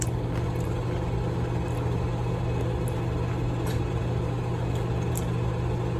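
Steady low mechanical hum, with a few faint soft clicks of a mouth chewing a piece of marinated carrot.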